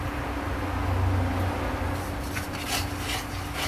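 A metal spatula scrapes and stirs a simmering sauce in a steel wok, in repeated short strokes starting about two seconds in, over a steady low hum.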